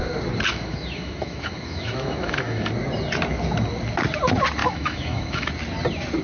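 Chickens clucking faintly, with a few sharp knocks. A high, falling chirp repeats about once a second throughout.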